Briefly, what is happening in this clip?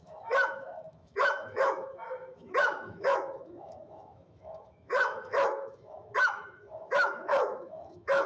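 A dog barking repeatedly: about fifteen sharp barks, mostly in pairs and short runs, with brief pauses between them.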